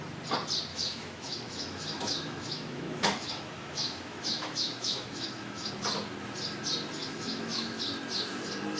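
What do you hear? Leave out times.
Birds chirping over and over in short, high bursts, with a few sharp knocks from a file and a small wooden part being set down and clamped on a wooden workbench.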